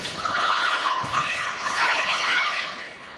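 Volleyball being struck during a rally: two sharp hits about a second apart, among players' high-pitched shouts and calls, in a large gymnasium.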